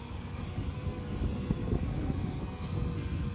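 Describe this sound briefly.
Liebherr 944 crawler excavator's diesel engine running as the machine swings and digs, with a steady whine over a deep rumble.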